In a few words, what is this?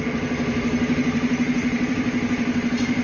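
air compressor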